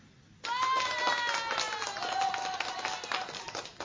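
Short clapping with a high cheering voice, starting about half a second in and lasting about three seconds, the voice's pitch slowly falling.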